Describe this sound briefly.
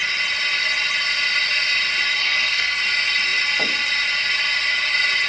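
Steam hissing steadily from the narrow-gauge saddle-tank steam locomotive Melior as it stands in steam.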